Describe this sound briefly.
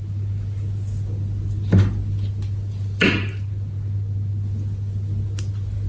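Soft handling of a slime-filled plastic piping bag.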